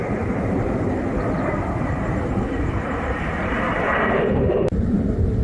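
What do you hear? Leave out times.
Jet engine rumble from a formation of three F-35 fighter jets passing overhead.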